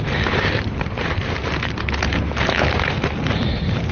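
Plastic packaging wrap crinkling and rustling as a wrapped chrome sissy bar is handled, in short scattered crackles.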